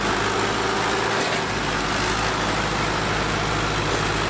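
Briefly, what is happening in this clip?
Diesel engines of Fortschritt ZT 300 and ZT 323 tractors running steadily while pushing snow with front blades.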